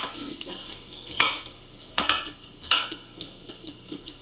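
Hard plastic toy motorcycle and action figure knocking and clicking against a wooden tabletop as they are handled: about four separate knocks with fainter ticks between.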